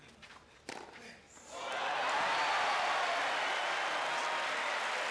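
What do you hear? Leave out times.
Tennis ball struck back and forth in a rally on a clay court, a few sharp pops.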